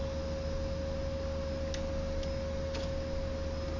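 Steady electrical hum with a faint constant tone in the recording, with three faint keyboard clicks about two to three seconds in, as a method name is typed into a code editor.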